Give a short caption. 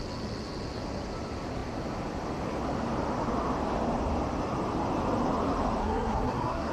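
Busy city street noise: traffic rumble.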